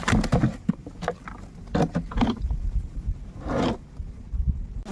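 Irregular knocks, clicks and scrapes from gear being handled on a raft in water, with a short splash-like rush about four seconds in.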